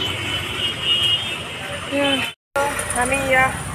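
Road traffic noise with a steady low rumble. About two-thirds of the way in the sound drops out for a moment, then a woman talks over the noise of the vehicle she is riding in.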